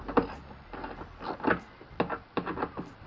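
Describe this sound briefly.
Irregular clicks and metallic knocks of a ratchet wrench tightening the nuts and bolts that fasten a boat steering helm's mounting bracket.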